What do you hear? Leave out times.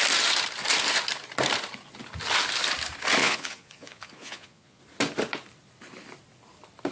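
Paper shoe wrapping crinkling and rustling as it is handled and pulled back inside an opened cardboard shoebox.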